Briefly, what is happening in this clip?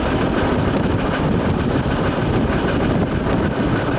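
Running noise of a railway passenger coach heard from inside: a steady rumble and rattle of wheels on rail.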